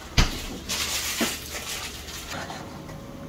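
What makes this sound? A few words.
faucet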